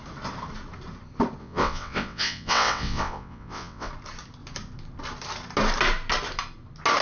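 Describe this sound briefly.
Hockey card packs being torn open and their wrappers crinkled, with cards and tins handled in between. The crackling and tearing comes in irregular bursts, louder a few times, with short quiet gaps.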